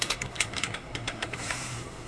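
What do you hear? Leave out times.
Typing on a computer keyboard: irregular runs of sharp key clicks.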